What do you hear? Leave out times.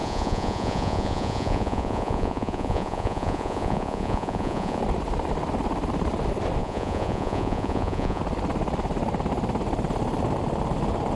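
MH-60S Sea Hawk helicopter hovering close overhead: steady, loud rotor and twin-turboshaft engine noise, with rotor downwash buffeting the microphone.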